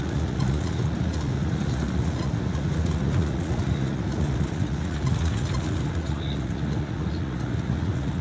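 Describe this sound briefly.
Steady engine drone and road noise heard from inside a vehicle driving through a road tunnel, with a low, even hum.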